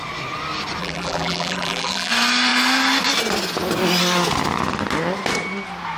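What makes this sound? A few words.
race car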